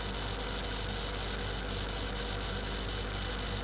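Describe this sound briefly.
A steady, loud drone of hiss-like noise with a low hum beneath it, unchanging throughout.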